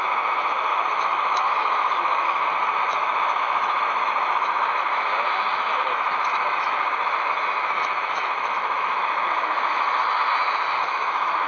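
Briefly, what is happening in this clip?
Steady running noise of an O gauge (7 mm scale) model train, its wheels running on the rails with the motor whirring.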